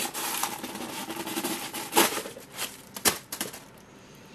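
A coated-canvas handbag being opened and handled: rustling of the paper stuffing inside, then a few sharp clicks of its metal clasp and hardware, with handling quieter near the end.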